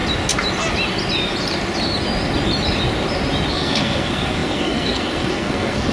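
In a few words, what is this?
outdoor ambience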